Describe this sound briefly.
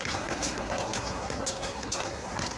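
A football struck again and again by feet during freestyle juggling.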